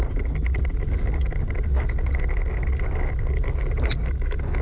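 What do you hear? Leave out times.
Heavy wind buffeting on an action camera's microphone at about 30 km/h, over the dog scooter's tyres rolling on a dirt track, with many small clicks of grit and a thin steady high whine.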